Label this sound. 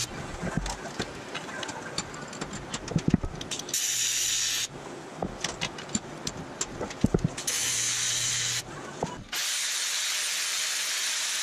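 power tools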